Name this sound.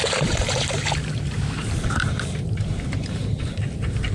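fish splashing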